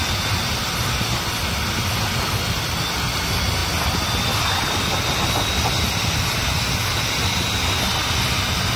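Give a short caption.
Wind rushing over a motorcyclist's helmet at about 50 to 60 km/h, with the steady drone of a Honda ST1300 Pan European's V4 engine underneath, holding an even cruise.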